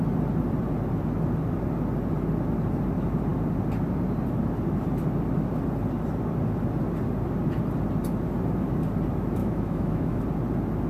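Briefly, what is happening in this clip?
Steady cabin noise of an Airbus A330-200 in flight: a constant rush of airflow with the low drone of its two GE CF6-80E1A3 turbofan engines.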